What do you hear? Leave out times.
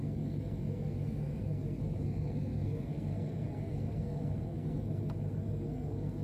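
Rice combine harvester's engine running steadily at constant speed, a low, even drone.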